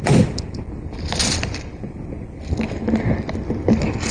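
Handling noise from a Bannatyne bagpipe moisture-control system, its canister and hoses being fitted together by hand: a few soft clicks and rustles, the loudest a knock about a quarter-second in.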